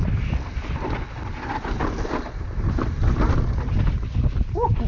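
Wind buffeting the microphone of a camera mounted on a downhill mountain bike rider, over the clatter and rattle of the bike running down a rocky trail. There is a short pitched note near the end.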